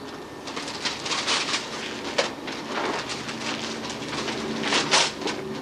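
Gift wrapping crinkling and rustling in irregular bursts as it is handled and crumpled, starting about a second in, with sharper crackles about two and a half and five seconds in.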